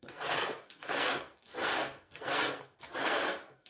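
Power cord being pulled out of the cord reel of a Philips XB2140 canister vacuum cleaner in hand-over-hand strokes. Each stroke gives a rubbing swish as the cable slides out of the housing, about five even strokes in four seconds.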